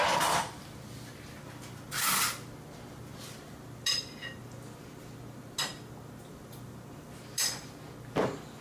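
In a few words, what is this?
dishes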